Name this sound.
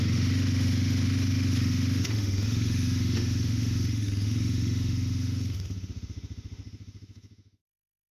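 engine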